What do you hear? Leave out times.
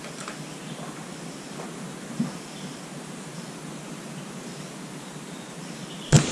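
Rifle shots with a 6.5 Creedmoor, low-velocity 123 gr Fox load.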